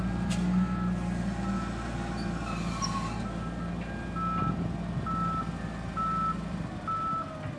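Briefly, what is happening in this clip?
SDLG wheel loader's diesel engine running and revving up and down as it manoeuvres with a load.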